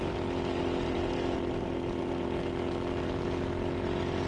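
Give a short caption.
Minibike's small engine running at steady throttle while riding.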